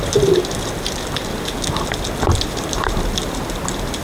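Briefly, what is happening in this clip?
Underwater sound picked up through a camera housing on a speargun: a faint steady crackle of small clicks.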